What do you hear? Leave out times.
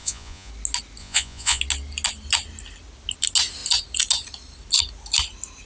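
A small blade scraping the enamel off thin copper magnet wire from a transformer's windings.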